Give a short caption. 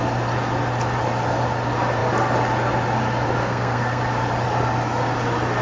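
Steady low mechanical hum and whir of room machinery.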